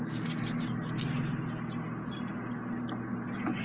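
A steady low hum, with a few faint small splashes and drips of water in a bucket as a fidget spinner frame is dipped and swirled through a film of spray paint on the water.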